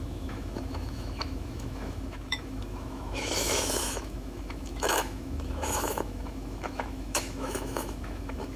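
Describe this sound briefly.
Close-up eating sounds of ramen noodles: several wet slurps of noodles being sucked in, with chewing between them and sharp clicks of a metal fork against the bowl.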